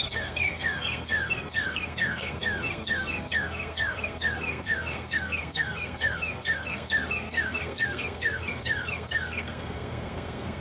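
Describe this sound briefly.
Songbirds singing.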